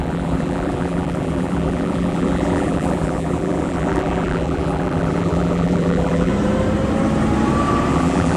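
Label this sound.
police car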